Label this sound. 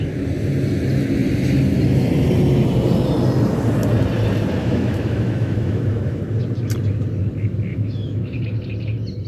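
bird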